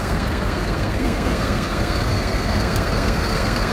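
Heavy truck engine running steadily, a low rumble with hiss above it.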